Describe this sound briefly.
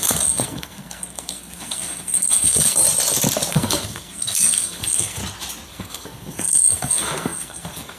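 Kittens playing rough on a wooden floor: scampering paws, scrabbling, and irregular knocks and clatter of small toys, with short high tinkles now and then.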